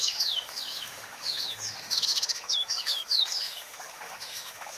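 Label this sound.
white-eye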